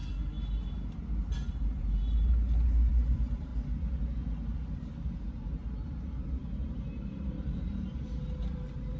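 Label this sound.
car engine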